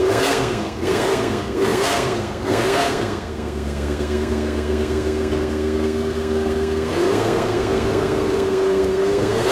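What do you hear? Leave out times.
A 2.4-litre naturally aspirated four-cylinder Nissan race engine running on its first start after a rebuild, with repeated clusters of quick throttle blips between steadier stretches.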